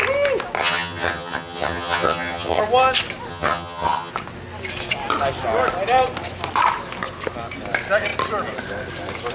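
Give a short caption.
Pickleball paddles hitting a hollow plastic ball during a doubles rally.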